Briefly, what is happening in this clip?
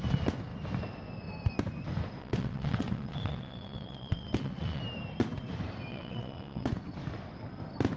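Fireworks display.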